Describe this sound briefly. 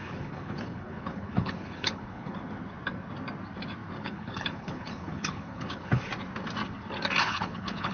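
Eating sounds close to the microphone: scattered small clicks and taps.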